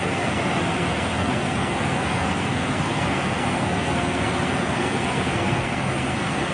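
Steady vehicle noise, an even rumble and hiss with no distinct events.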